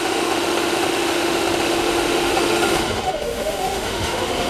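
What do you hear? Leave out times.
Electric sewing machine running at speed, stitching a seam through layers of tulle.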